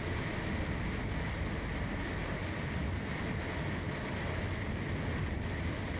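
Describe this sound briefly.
Steady in-cab noise of a vehicle driving at speed on a rain-soaked motorway in heavy rain: engine drone and low road rumble under a constant hiss of rain and tyre spray.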